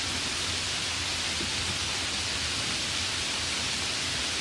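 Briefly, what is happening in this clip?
Light rain falling steadily: an even hiss of many drops, with a few faint single drop ticks now and then.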